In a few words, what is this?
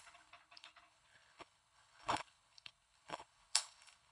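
snap fastener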